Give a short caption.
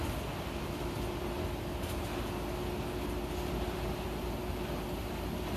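Isuzu Erga (KL-LV280N1) city bus heard from inside the cabin while driving.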